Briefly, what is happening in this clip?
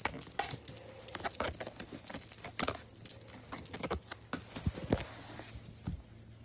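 Small bell jingling and rattling in quick, irregular shakes.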